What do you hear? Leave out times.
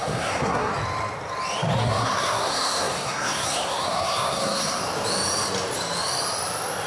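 Several 1/10-scale electric RC race cars whining as they accelerate and brake around the track, their motor pitch sweeping up and down again and again as the cars pass through corners and down the straights.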